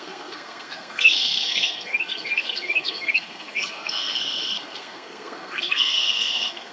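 Bird calls: a buzzy call repeated three times, about two seconds apart, the first followed by a quick run of short rising chirps.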